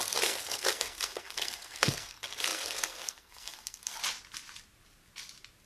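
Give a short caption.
Crinkling and rustling of plastic packaging as a padded mailer is opened and shower curtain liners sealed in clear plastic bags are handled. It goes on in close, dense bursts.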